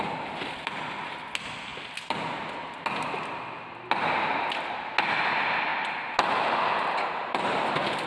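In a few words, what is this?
impacts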